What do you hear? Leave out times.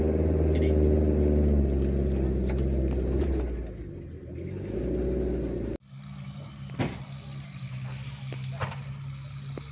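Suzuki Jimny's engine heard from inside the cabin, pulling steadily under load up a steep dirt climb.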